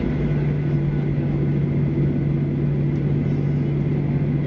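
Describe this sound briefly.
Cabin noise of a Boeing 737-800 taxiing, heard from a window seat over the wing: its CFM56-7B engines at idle give a steady hum with a low drone.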